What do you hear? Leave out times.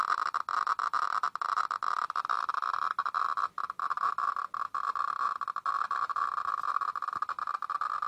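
SV-500 radiation meter's audible count signal, a high, almost continuous beeping buzz broken by short, irregular gaps. The Geiger-Müller tube is counting at a very high rate from the radium-226 in the RZC1031 cold-cathode tube held at the ZP1430 end-window probe.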